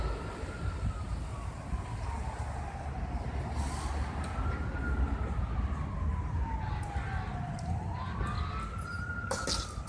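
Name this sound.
siren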